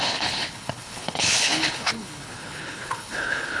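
A short, loud breath from the person filming, among a few small clicks of handheld camera noise.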